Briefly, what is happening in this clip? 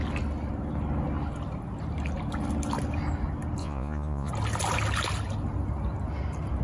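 Lake water splashing and trickling as a Wels catfish is released from a landing net in the shallow margin.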